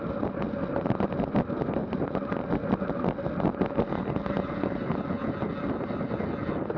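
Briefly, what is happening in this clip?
Wind rushing over a bicycle-mounted Garmin VIRB action camera's microphone and road-bike tyres on asphalt at about 25 mph in a group ride, with a steady hum and scattered sharp clicks and ticks from the bike and road.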